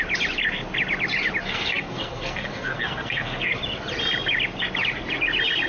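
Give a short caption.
A flock of budgerigars chattering and warbling without pause.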